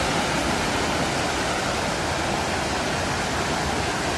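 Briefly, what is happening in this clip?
Water spilling over a small concrete dam weir at a lake outlet.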